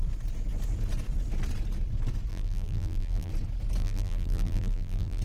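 Low, steady rumble of a motor vehicle driving, heard from inside as a passenger rides along a forest road.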